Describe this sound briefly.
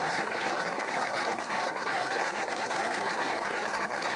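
Geothermal hot spring bubbling, recorded close: a steady, dense churn of small bubbles with a fine crackling texture.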